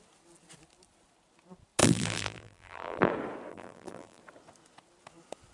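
A single rifle shot cracks out sharply about two seconds in, during a muskox hunt, followed a second later by a longer rumble that dies away.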